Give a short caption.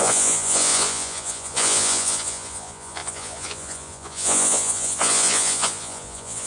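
Fiskars XA23 brush hook swung as an ax into a rose bramble: a series of sharp, irregular chops as the blade cuts through woody stems, with swishing and rustling of the brush between strikes.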